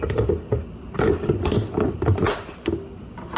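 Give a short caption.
Kitchen clatter: a utensil clinking and knocking against a bowl and dishes, in irregular clicks.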